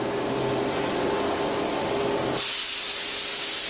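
Compressed air hissing from an air-jet nozzle driven under a moulded fibreglass part to release it from its mould, over a steady low hum. About two and a half seconds in, the hiss turns higher and sharper for over a second.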